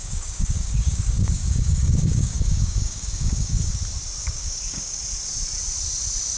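A steady, high-pitched chorus of insects, with low, irregular rumbling buffets on the microphone that are loudest about one to two seconds in.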